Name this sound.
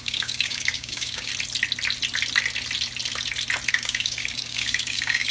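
frying food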